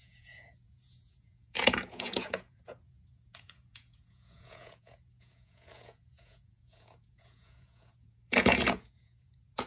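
Handling noise of hair being combed and smoothed: faint scratchy strokes of a comb through a section of hair, with two louder rustling, scraping bursts, one about two seconds in and one near the end.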